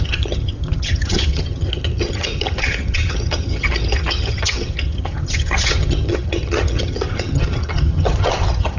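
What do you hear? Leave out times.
Close-miked wet chewing and lip smacking of kadhi chawal (rice in sour yogurt kadhi) eaten by hand in big mouthfuls, with a few louder sharp smacks spread through.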